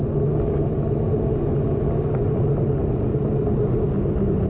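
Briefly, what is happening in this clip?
Motor vehicle engine running steadily under heavy low rumble.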